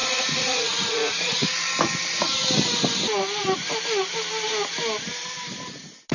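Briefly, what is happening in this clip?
Angle grinder fitted with a sanding drum, running and sanding the edge of a pine board.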